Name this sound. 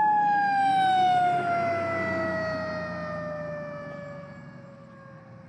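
siren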